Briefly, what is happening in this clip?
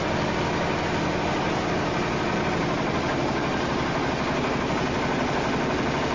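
A 12 HP water-cooled single-cylinder diesel engine running steadily under load, driving a No. 8 rice huller through a flat belt, with the engine's firing pulses and the huller's running mixed together.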